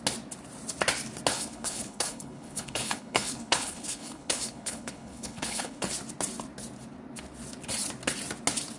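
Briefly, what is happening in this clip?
A tarot deck being shuffled by hand.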